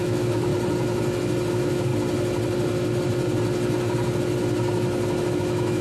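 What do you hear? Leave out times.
Wood lathe running steadily at speed, turning a resin pen blank; its motor gives an unchanging hum at a constant pitch.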